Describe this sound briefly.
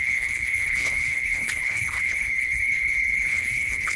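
Steady, high-pitched chorus of night-calling animals running on without a break, over small splashes and clicks of hands working in shallow muddy water.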